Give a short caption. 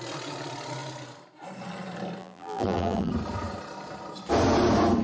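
Tigers roaring, a string of long, rough roars with short breaks between them.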